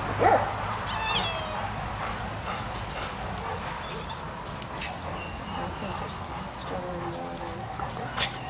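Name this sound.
puppy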